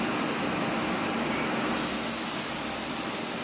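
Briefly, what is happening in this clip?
Double-shaft shredder and its belt conveyor running empty: a steady mechanical rumble and clatter with a low, even hum, before any drum drops into the cutters.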